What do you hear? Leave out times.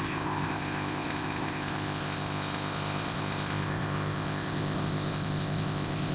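Lindsay Model 25-HU air compressor running, driven by its air-cooled Wisconsin 12 HP engine at a steady rumble.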